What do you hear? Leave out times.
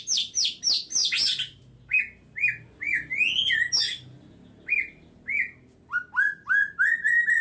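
White-rumped shama (murai batu) singing loudly: a long string of short varied phrases of rising whistles, fast chattering trills and high sharp notes, with brief pauses between phrases.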